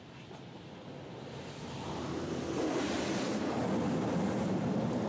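High-pressure water jets from a PDQ LaserWash 4000 touchless car wash's spray arm hitting the car, heard from inside the cabin as a steady rushing hiss. It grows louder about two seconds in as the spray comes closer, and stays loud.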